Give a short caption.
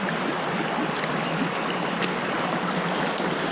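Creek water flowing, a steady rushing wash.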